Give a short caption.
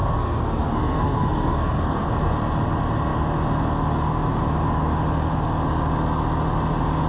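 ATV engine running at a steady riding speed, mixed with rushing wind and road noise.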